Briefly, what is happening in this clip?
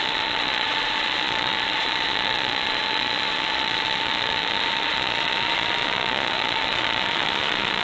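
Small radio-controlled model airplane's motor and propeller running steadily in flight, heard from a camera mounted on the plane.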